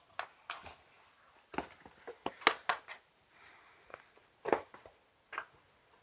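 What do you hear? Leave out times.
Irregular taps, knocks and scratches on cardboard as a kitten paws through holes in a long cardboard box, batting at the ball inside.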